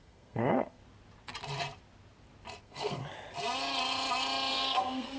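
Electric scavenger oil pump switched on about two and a half seconds in: its motor spins up and then runs with a steady whine as it pumps old engine oil through a braided line.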